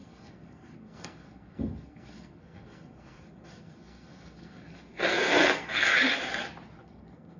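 A man blowing his nose hard into a paper tissue, two strong blasts about five seconds in, with his nose running from eating extremely hot chilli. A soft knock about one and a half seconds in, and light rustling of the tissue.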